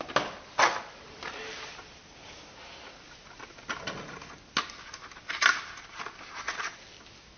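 Action figure packaging and parts being handled: scattered light plastic clicks, taps and rustles, the sharpest just under a second in and again about two-thirds of the way through.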